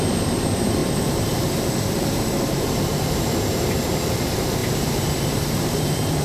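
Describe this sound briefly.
Kodiak 100's PT6A turboprop engine and propeller running steadily on approach, heard inside the cockpit: a constant drone under a high turbine whine that wavers slightly in pitch.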